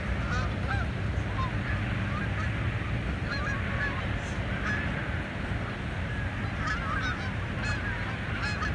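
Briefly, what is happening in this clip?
A flock of geese flying overhead, honking continuously in many overlapping calls, over a steady low background rumble.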